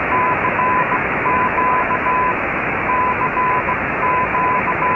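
Weak, noisy shortwave AM broadcast from Radio Havana Cuba on 15140 kHz, received on an Icom IC-R8600: a steady rush of static with a single tone keyed on and off in short and long beeps, like a Morse code call.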